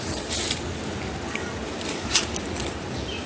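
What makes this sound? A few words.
bird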